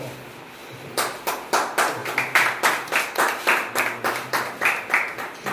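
A small group of people clapping their hands in a steady rhythm, about three claps a second. The clapping starts about half a second in and stops near the end.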